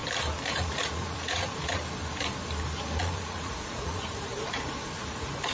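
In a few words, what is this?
mouse scroll wheel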